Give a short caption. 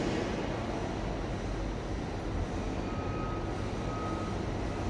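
Steady low rumble and hiss of background machinery.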